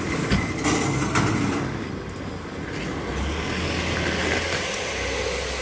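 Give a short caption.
Outdoor car park ambience.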